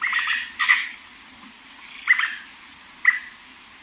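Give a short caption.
Rainforest ambience: a steady high insect drone.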